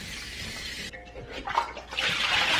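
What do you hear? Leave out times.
Kitchen faucet running onto a frozen beef roast in a stainless-steel pressure-cooker pot in the sink.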